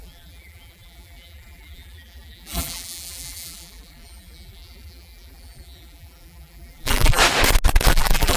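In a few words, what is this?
firecrackers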